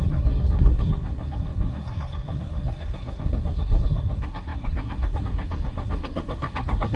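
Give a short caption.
2ft-gauge 0-4-2T tank steam locomotive No.6 'Mr G' approaching with its train.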